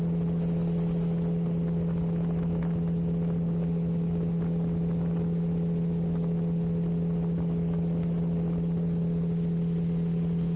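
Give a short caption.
Small outboard motor pushing a boat at a steady cruising speed: one constant engine drone that does not change in pitch or loudness.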